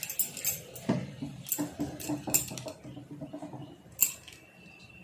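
Light handling clatter: a quick string of small clicks and clinks, then a single louder knock about four seconds in.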